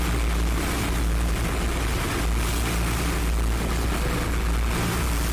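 Engine of a motorized outrigger boat (bangka) running loud and steady under way, heard from inside the passenger cabin: a deep, even drone with a few low steady tones, under a constant rushing noise.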